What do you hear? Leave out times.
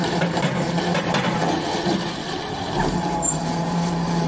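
Winch motor of a tripod pile driver running with a steady hum for two long stretches, hoisting the heavy cylindrical shovel head on its wire rope. Between those stretches come irregular metallic knocks and clanks from the rig and the shovel head at the hole.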